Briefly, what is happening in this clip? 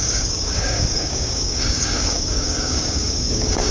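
Steady high-pitched chorus of insects.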